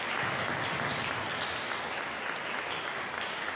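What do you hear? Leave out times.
Congregation applauding.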